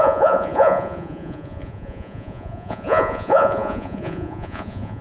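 A dog giving short, high-pitched yelping whines in two runs, one just after the start and another about two and a half seconds in.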